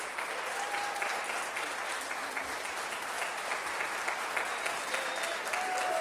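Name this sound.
audience applause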